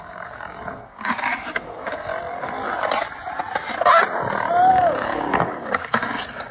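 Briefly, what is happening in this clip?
Skateboard wheels rolling on concrete, with a series of sharp clacks as the board hits the ground.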